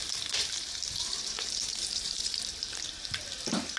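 Whole spices and bay leaves frying in hot oil in a pot: a low sizzle with scattered crackles and pops, the sharpest pop about half a second in.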